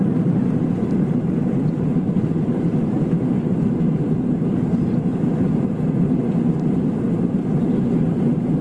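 Steady low rumble of an Airbus A320-216's CFM56-5B engines and airframe, heard inside the passenger cabin as the airliner rolls along the runway for takeoff.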